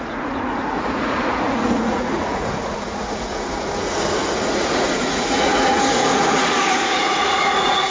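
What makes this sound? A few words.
freight train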